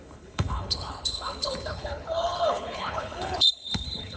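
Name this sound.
basketball game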